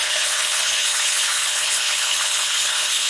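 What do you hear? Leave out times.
Angle grinder running, its abrasive disc grinding a metal clipper handle: a steady motor whine over a hiss of grinding.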